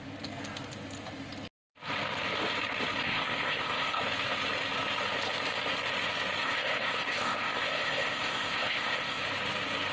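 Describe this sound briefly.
Food frying in hot oil in a wok on a gas stove: a steady sizzle with occasional light clicks as it is stirred.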